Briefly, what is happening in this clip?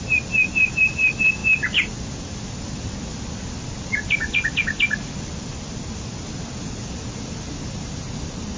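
A forest stream cascading over rocks gives a steady rushing hiss.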